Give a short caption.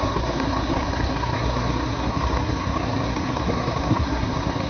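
Scania R480's 13-litre inline-six diesel engine idling steadily.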